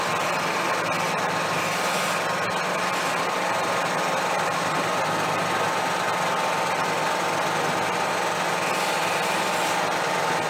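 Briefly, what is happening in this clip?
John Deere 6155R tractor's six-cylinder diesel engine running steadily, heard from inside the cab while it tows two loaded grain trailers.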